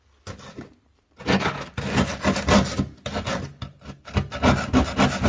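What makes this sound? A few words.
rust scraping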